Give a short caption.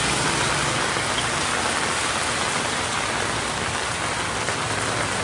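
Heavy rain falling steadily on a street and pavement, an even hiss.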